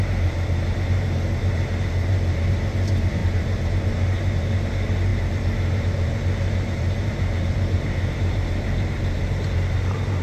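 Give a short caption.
Articulated dump truck's diesel engine running steadily as the truck is driven in reverse, heard from inside the cab.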